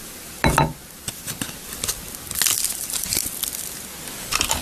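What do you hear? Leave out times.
Close-miked eating: a wooden spoon knocking and scraping in a ceramic bowl of rice mixed with soy-marinated crab, with chewing and crunching. Later comes a steady hiss.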